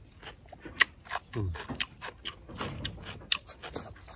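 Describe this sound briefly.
Raw cucumber being chewed, a run of many short, crisp crunches through the whole stretch.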